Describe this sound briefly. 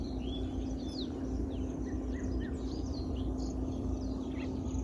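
Small birds chirping and calling on and off throughout, many short chirps, over a steady low outdoor background with a faint steady hum.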